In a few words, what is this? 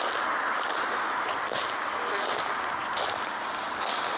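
footsteps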